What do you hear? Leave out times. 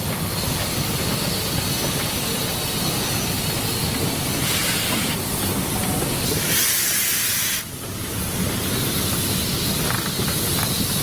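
Narrow-gauge steam locomotive.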